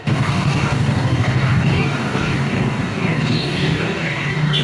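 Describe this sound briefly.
Street traffic noise.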